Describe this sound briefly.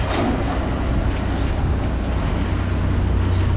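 Heavy earthmoving vehicle's diesel engine running steadily, a low drone.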